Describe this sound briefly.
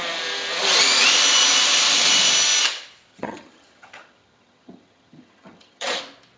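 Makita 18-volt cordless drill boring into an epoxy-and-fiberglass patch in particle board. It starts with a few short trigger pulses.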